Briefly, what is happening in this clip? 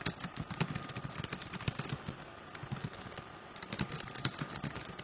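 Typing on a computer keyboard: runs of quick keystrokes.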